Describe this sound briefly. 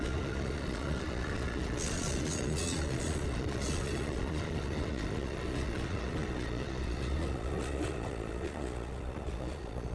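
A train rolling through the station, its wheels clicking over rail joints above a steady rumble.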